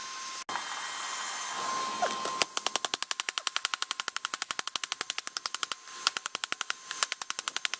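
Hand hammer striking a hot 5160 high-carbon steel blade on an improvised steel anvil: a fast, even run of sharp ringing blows starting about two and a half seconds in, broken by a few short pauses.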